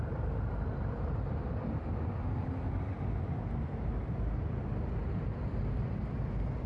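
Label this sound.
road traffic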